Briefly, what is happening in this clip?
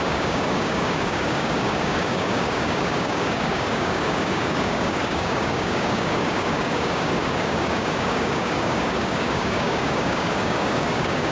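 Small river waterfall and rapids, water pouring over a low rocky cascade: a steady, unbroken rush of water.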